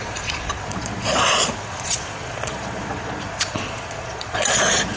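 A child slurping Samyang instant noodles: two short airy slurps, about one and a half and four and a half seconds in, with a few faint clicks between.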